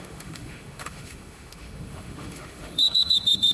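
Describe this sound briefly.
Referee's whistle.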